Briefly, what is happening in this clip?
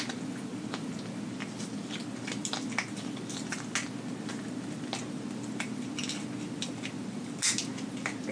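Boiled shrimp shells cracking and snapping as they are peeled apart by hand: scattered sharp crackles.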